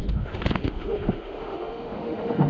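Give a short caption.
Muffled underwater water noise, sloshing and gurgling, picked up by a camera in a waterproof housing, with abrupt breaks where the shots are cut.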